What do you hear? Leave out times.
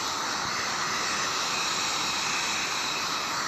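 Handheld electric heat gun running steadily, an even airy hiss of its fan and blown hot air.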